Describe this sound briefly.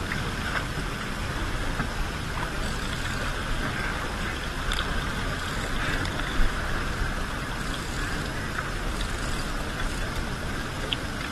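Boat under way with its Evinrude 200 outboard running: a steady wash of water and motor noise.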